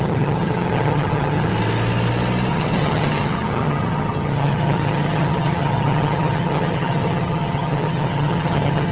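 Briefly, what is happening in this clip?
Fortschritt ZT 303 tractor's four-cylinder diesel engine running steadily under load while pulling a disc harrow, heard from inside the cab. A thin steady whine sits over the engine.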